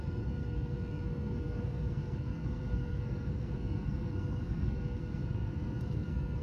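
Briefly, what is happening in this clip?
Boeing 737-800's CFM56-7B turbofan engines heard inside the cabin while climbing after takeoff: a steady deep roar with a steady whine over it.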